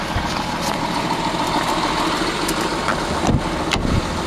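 Audi A6 3.0 TDI V6 diesel engine idling steadily, with a few clicks about three seconds in as the driver's door is opened.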